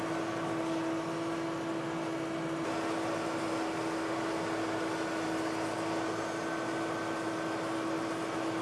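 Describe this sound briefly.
Kubota tractor's diesel engine running steadily under load as it works a land plane over fresh gravel, with a steady whine throughout.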